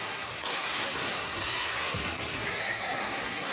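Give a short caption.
Badminton rackets striking the shuttlecock during a men's doubles rally.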